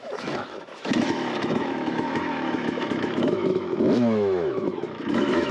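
2001 Honda CR250's single-cylinder two-stroke engine revving hard under load on a steep climb. It comes up loud about a second in, and the revs dip and climb again a little past the middle before holding high.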